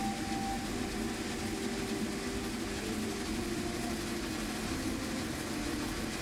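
Cab noise of the 1928 Lima Shay geared steam locomotive #10 running: a steady mechanical rumble and hiss of the engine and running gear, with a few steady tones that shift in pitch.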